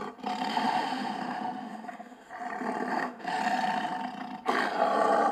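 Lion roaring and growling, a run of long rough calls broken by short pauses, loud from the first moment.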